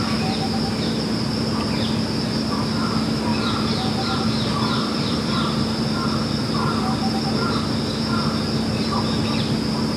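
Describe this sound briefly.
Steady high-pitched drone of insects, with small birds chirping in short runs of quick notes, over a low steady hum.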